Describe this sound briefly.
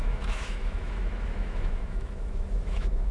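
Inside the cabin of a Honda Brio Amaze on the move: its 1.2-litre L12B3 i-VTEC four-cylinder engine running, together with a steady low road rumble.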